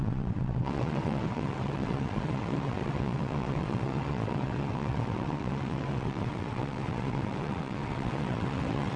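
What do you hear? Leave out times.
Mercedes-AMG CLA 45 Shooting Brake's turbocharged four-cylinder engine driving at speed under steady road and wind noise.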